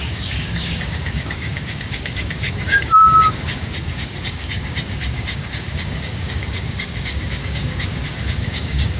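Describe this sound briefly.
Siberian husky puppy panting softly.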